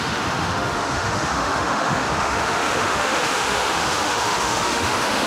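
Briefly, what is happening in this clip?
Steady rushing noise of a bicycle ridden at about 24 km/h on a snow-covered path.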